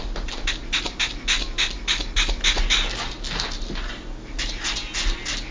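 Hand-held spray bottle spritzing along the hairline in rapid short hisses, several a second, with a brief lull about three and a half seconds in.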